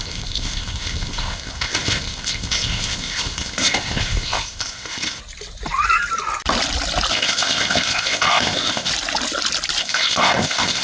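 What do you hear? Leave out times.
Water splashing and trickling, with scattered sharp clinks and knocks of pans and dishes being washed in a basin.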